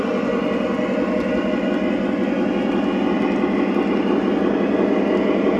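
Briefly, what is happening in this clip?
Lionel O gauge train running steadily on three-rail track: a continuous rolling rumble with rapid fine clicking from the freight cars' wheels on the rails, pulled by a Fairbanks-Morse Trainmaster diesel.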